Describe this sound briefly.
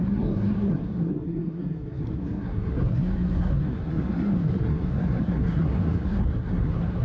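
Passenger train running, heard from inside the carriage: a steady rumble of the wheels on the track with a constant low hum.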